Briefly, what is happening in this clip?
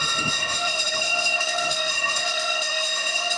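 Old-style mechanical level-crossing bells ringing in a rapid, continuous clatter while the barriers come down.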